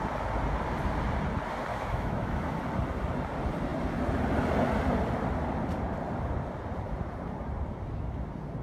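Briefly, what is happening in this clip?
Road traffic passing close by: several vehicles go past one after another, each swelling and fading.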